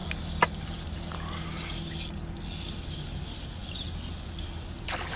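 Electric trolling motor running with a steady low hum, part of which drops away about three and a half seconds in; a single sharp click about half a second in.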